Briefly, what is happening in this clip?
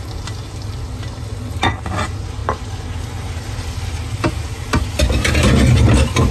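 Chopped tomatoes sizzling in a frying pan of onion and spice masala while a wooden spatula stirs and scrapes them.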